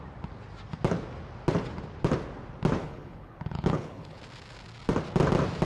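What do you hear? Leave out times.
Aerial fireworks firing and bursting in a rapid series of sharp bangs.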